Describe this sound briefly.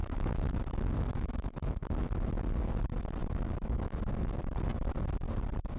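Loud, steady wind rush on a motorcycle-mounted action camera's microphone at riding speed, with a Honda CBR125R's single-cylinder four-stroke engine running underneath.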